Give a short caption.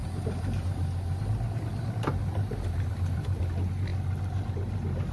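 Boat's outboard motor running steadily at low speed with a low hum.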